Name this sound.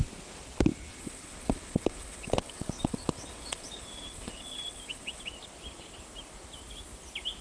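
birds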